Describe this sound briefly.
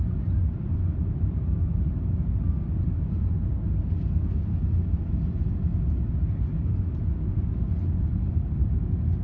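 Steady low rumble of an Airbus A380 heard inside the cabin on approach: engine and airflow noise with the flaps extended.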